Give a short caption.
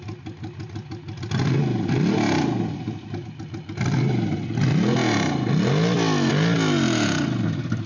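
Ducati Monster 600's air-cooled V-twin running with no exhaust fitted, loud and open.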